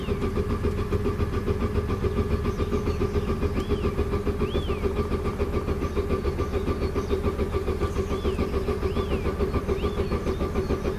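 Car engine being turned over by its electric starter without catching: a steady starter whine with even compression pulses, about five a second, that keeps going without the engine firing.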